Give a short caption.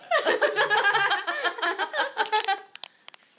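A woman laughing hard close to the microphone.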